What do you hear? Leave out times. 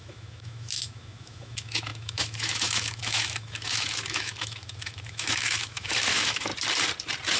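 Clear plastic shrink wrap crinkling and tearing as it is pulled off a cardboard box, in irregular bursts with a few sharp rips.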